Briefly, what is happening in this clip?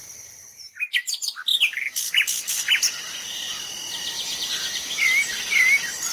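A spotted dove cooing.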